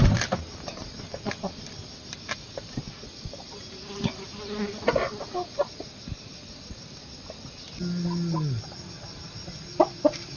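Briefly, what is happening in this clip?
Chickens clucking softly now and then over a steady high insect drone, with scattered clicks and knocks.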